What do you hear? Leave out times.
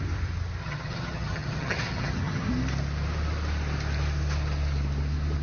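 Off-road 4x4 engine working through deep mud, its revs repeatedly rising and falling as the throttle is worked.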